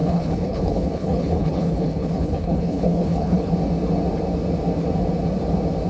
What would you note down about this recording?
hum and rattle of a big water heater.